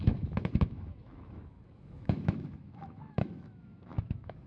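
Fireworks display: aerial shells bursting in an irregular series of sharp bangs, several in quick clusters, the loudest coming just after the start, around two and a half seconds in, and near the end.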